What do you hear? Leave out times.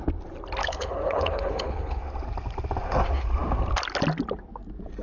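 Choppy lake water sloshing and splashing over a camera held at the surface, with a heavy low rumble and many sharp splashes.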